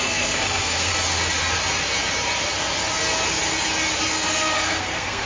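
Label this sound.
band sawmill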